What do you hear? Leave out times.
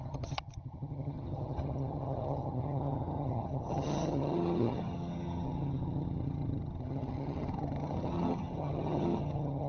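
Honda Rancher 420 ATV's single-cylinder engine running under way on pavement, its pitch rising and falling several times as the throttle is worked.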